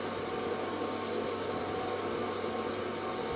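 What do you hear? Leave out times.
Ultrasonic tank running with its liquid circulation going: a steady buzzing hum mixed with churning, hissing water.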